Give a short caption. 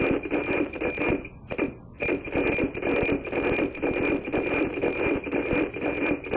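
NOAA-18 weather satellite's APT image signal as heard from a VHF receiver: a steady high tone beaten by a fast, regular ticking over hiss, the sound of image lines being received.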